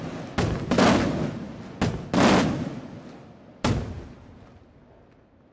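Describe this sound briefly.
Aerial firework shells bursting overhead.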